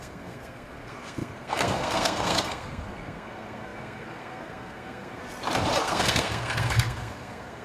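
ULPower UL520iS six-cylinder aircraft engine cranked twice on its starter, about a second each time, without catching. The balky start comes from cranking with the throttle closed.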